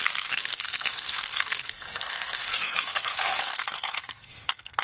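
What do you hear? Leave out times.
Dense, continuous rattling and crackling as a motorcycle seat stuffed with loose cartridges is pulled apart: metal rounds clinking against each other amid the rustle of the torn seat cover.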